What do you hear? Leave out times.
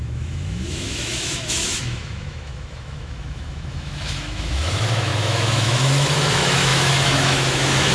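Jeep 4x4 engines working hard as they climb a steep, muddy slope.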